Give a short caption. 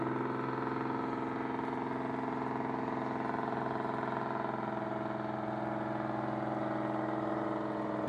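Ship's diesel engine running steadily: a drone made of several steady tones.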